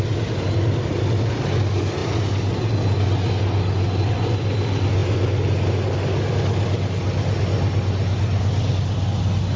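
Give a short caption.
A consist of five GE diesel-electric locomotives (C44EMi, AC44i and C30-7) working hard as they haul a heavy freight train up a steep grade, a loud steady deep engine drone as they pass.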